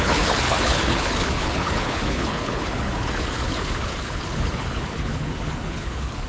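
Sea surf washing against the rocks of a jetty, a steady rushing wash.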